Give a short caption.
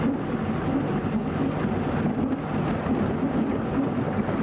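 Motor vehicle driving on an unpaved mountain road: steady engine and road noise heard from inside the vehicle.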